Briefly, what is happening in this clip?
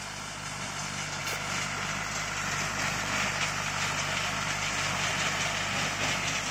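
A 50 hp four-wheel-drive compact tractor's diesel engine runs steadily under load, pulling a rear-mounted rotary tiller that churns through dry soil.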